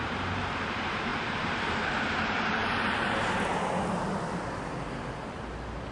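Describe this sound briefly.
A road vehicle passing close by.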